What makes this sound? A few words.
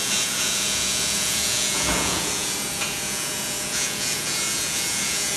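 hammer and welder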